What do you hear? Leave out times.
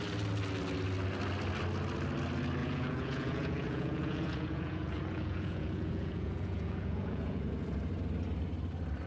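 A North American T-6 Texan's nine-cylinder Pratt & Whitney R-1340 radial engine and propeller at takeoff power, loud and steady, as it lifts off and climbs out.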